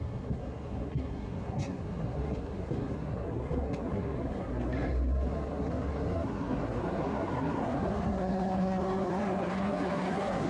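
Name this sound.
electric train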